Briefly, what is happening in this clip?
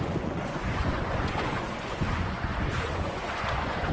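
Kayak paddle strokes dipping and splashing as the kayak moves through shallow, grassy water, with a couple of sharp knocks. Wind buffets the microphone throughout.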